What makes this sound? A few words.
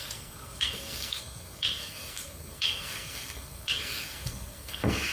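razor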